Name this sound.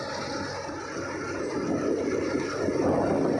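combine harvester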